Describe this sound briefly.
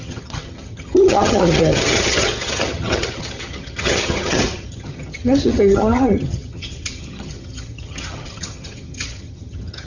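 Crinkling of a plastic potato-chip bag and crunching of chips being eaten, in short scattered crackles.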